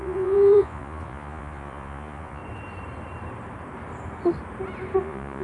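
Distant whistle of the narrow-gauge steam locomotive 99 7243: one short, steady blast of under a second near the start, swelling as it sounds, with a few faint short tones at the same pitch near the end.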